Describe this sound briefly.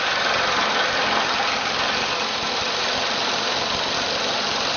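Pneumatic impact wrench hammering on the forcing screw of a two-jaw bearing puller, drawing a long-seated, corroded bearing off a fan shaft. It gives a few short blips.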